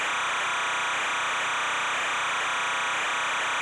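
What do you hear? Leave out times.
A steady, even hiss that does not change at all, with no distinct events or tones in it.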